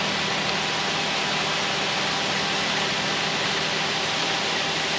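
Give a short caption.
A John Deere 8310R tractor's engine running steadily as it drives the grain cart's unloading auger, under an even hiss.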